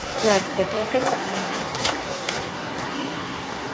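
Water sloshing gently in a plastic basin as a small child sits and moves about in it, with a few brief, faint voice sounds in the first second or so.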